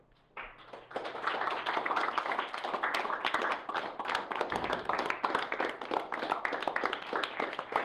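A small group of people clapping. The clapping starts about half a second in, builds quickly and dies away near the end.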